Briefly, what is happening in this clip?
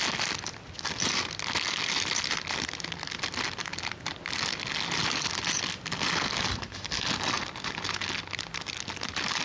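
Clear plastic packaging bags crinkling and rustling as they are handled and pulled open, with many small clicks.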